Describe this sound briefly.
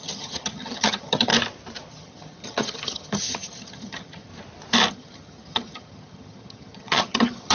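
A plastic paper trimmer cutting sticker sheets: the clear guard arm clacking down and lifting, the sliding cutter run along its rail, and paper shifted on the base. Irregular clicks and short scrapes with pauses between them.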